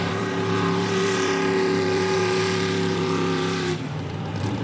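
Mini rod pulling tractor's engine running flat out under load while it pulls the sled, holding a steady high pitch. About four seconds in it drops off abruptly to a lower, rougher sound as the throttle comes off at the end of the pull.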